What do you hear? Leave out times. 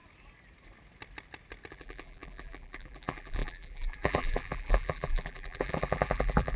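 Paintball markers firing.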